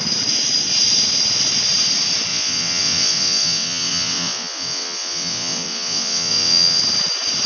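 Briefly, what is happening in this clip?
Erickson S-64 Aircrane heavy-lift helicopter running.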